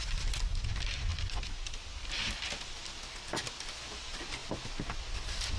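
Split bamboo slats knocking and rustling as they are handled and tied down, with a handful of sharp clicks scattered through, over a steady low rumble.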